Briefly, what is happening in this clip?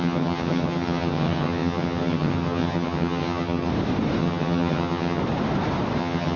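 Steady road noise of a car cruising at highway speed: tyre roar on the pavement mixed with wind rush, even and unbroken throughout.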